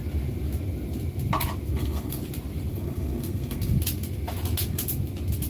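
Open wood fire under a cooking pot crackling, with scattered sharp pops over a low steady rumble.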